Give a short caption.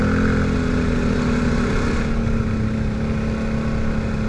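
ATV engine running under way at a steady speed.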